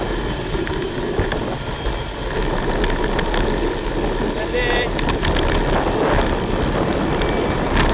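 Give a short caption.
A freight train of empty coal hopper cars rolling past, a steady rumble and clatter of wheels on rail.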